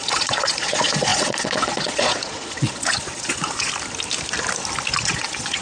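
Muddy water dripping and splashing as a perforated plastic basket and gloved hands work in shallow mud, a quick run of small drips and splashes for the first couple of seconds, then fewer.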